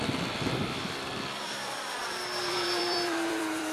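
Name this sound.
model airplane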